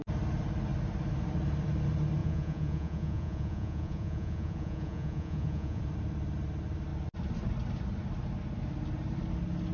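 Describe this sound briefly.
Old Chevy C10 pickup's engine and road noise inside the cab while cruising on the interstate, in pieces joined by sudden cuts.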